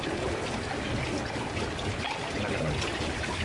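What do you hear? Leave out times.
Pinakbet vegetables cooking in broth in an aluminium pot, a steady hiss, while a wooden spatula stirs them with a few light knocks against the pot.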